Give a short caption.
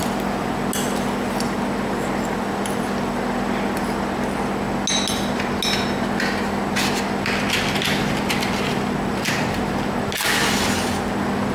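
Small clicks and knocks of a plastic dropper bottle and a matchbox being handled on a tabletop.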